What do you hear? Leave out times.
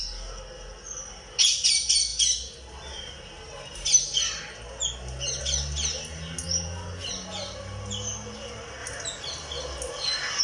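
Indian ringneck parakeet chirping and squeaking: many short, high chirps, mostly falling in pitch, in irregular runs with louder clusters now and then.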